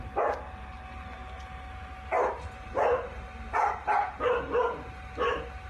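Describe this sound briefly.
Dog barking loudly.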